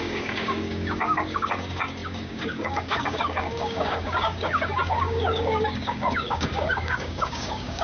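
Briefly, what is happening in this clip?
A flock of free-range village chickens clucking and cackling.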